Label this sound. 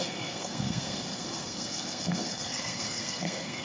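pig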